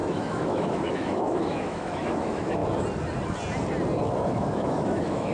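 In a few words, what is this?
voices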